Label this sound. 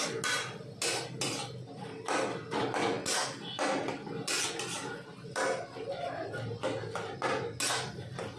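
spatula on pan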